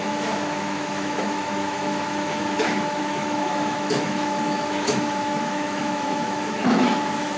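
Hot plate plastic welding machine running with a steady hum and a constant high whine, with scattered clicks and knocks from its tooling. There are two louder knocks near the end as the fixture moves apart.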